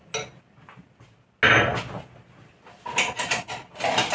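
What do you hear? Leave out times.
Spoon and bowls clinking and scraping in short bursts as food is scraped from a small ceramic bowl into a glass bowl.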